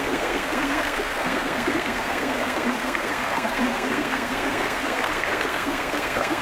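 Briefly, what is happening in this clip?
Shallow creek water running steadily over rocks and pebbles.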